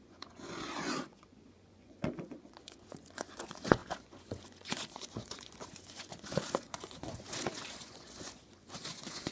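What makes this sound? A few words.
shrink wrap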